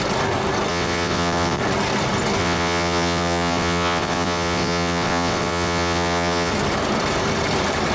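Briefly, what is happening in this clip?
Continuous biomass carbonization furnace running: loud, steady machinery noise with a constant hum, unchanging throughout.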